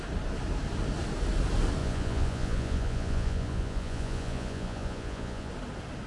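Ocean surf: a wave breaking against shoreline boulders and on the sand, a rushing crash that swells to its loudest about two seconds in and then slowly fades as the foam washes up the beach.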